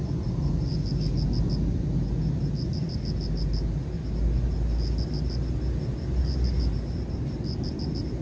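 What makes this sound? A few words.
insect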